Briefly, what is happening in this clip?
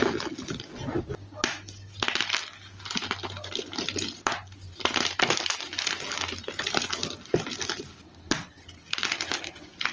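Blocks of gym chalk being squeezed and crumbled in the hands over a tub of loose chalk powder: a dense, continuous run of crisp crunches and crumbling crackles.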